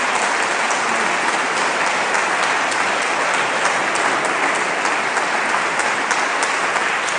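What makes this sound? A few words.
applause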